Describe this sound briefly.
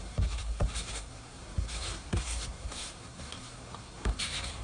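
Pencil writing numbers on paper: faint, short scratchy strokes with light ticks of the pencil tip, coming in small bursts.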